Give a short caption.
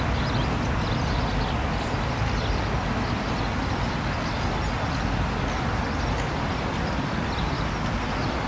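Airbus A320 jet engines running at idle as the airliner taxis, a steady hum and rush.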